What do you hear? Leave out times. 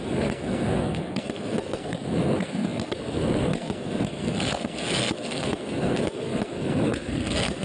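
Fireworks going off in a dense, continuous barrage: firecracker bangs and rocket explosions overlapping, with a few short bursts of hissing.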